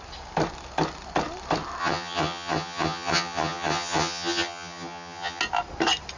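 A large serrated knife striking and cutting into the lid of a steel food can to open it without a can opener. It makes a quick run of sharp metal clicks, about three a second, then a short pause and a few more.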